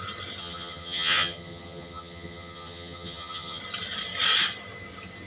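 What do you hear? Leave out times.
A knife drawn through a thinly rolled, oiled sheet of paratha dough, scraping the work surface as it cuts thin strips.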